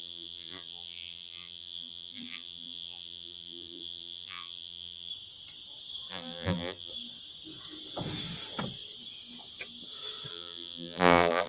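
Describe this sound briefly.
Steady high-pitched insect chorus.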